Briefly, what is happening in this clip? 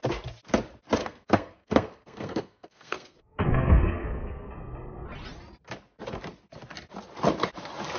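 Cardboard box and packaging being opened and handled: a string of sharp knocks, scrapes and rustles.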